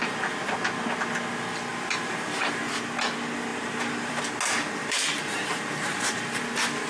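Scattered clicks and knocks from hand tools and bolt hardware being worked on a side-by-side's door panel, with two sharper knocks about four and a half seconds in, over a steady low hum.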